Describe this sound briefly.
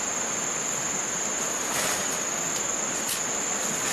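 Insects droning in one steady high tone, over an even background hiss.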